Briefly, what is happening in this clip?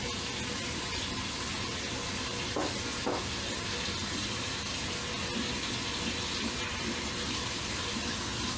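Kitchen tap running steadily into the sink during hand dish-washing.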